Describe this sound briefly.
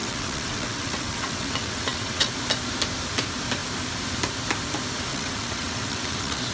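Steady hum of workshop machinery.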